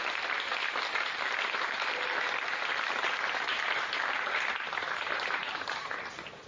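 Audience applauding, a dense steady patter of many hands clapping that dies away near the end.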